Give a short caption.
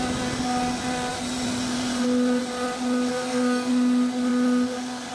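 CNC router spindle running with a steady hum as it cuts grooves into an MDF cupboard door panel, its loudness swelling and dipping with the cut.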